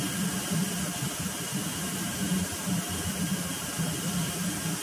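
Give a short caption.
Steady drone of shipboard machinery: a loud, even low hum with faint steady whines above it, unchanged throughout.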